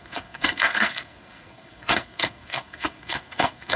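Tarot deck being shuffled overhand: packets of cards tapping down onto the deck in a steady run of sharp clicks, about three a second, with a short pause about a second in.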